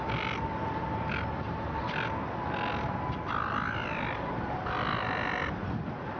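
Silver gulls calling: a series of about six short, harsh calls, the two in the middle of the stretch longer and bending in pitch, over a steady low rumble.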